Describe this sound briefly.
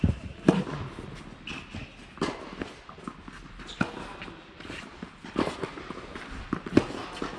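Tennis balls being struck by racquets and bouncing on an indoor court: a string of sharp, irregular pops, some much louder than others.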